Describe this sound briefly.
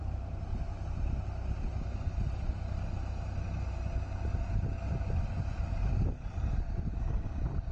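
Sonalika tractor's diesel engine running steadily under load as it drags a rotary tiller through flooded paddy mud, with the tiller churning the mud and water.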